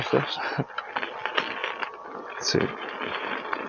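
Begode electric unicycle rolling over a rough dirt path: irregular rattling clicks and a few heavier low knocks from the wheel and its suspension, over a faint steady motor whine.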